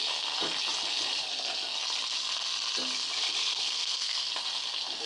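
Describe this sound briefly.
Whole green chilies frying in hot oil in a carbon steel wok: a steady sizzle with occasional light clicks of a fork turning them against the pan. The sizzle drops out abruptly a few times and picks up again.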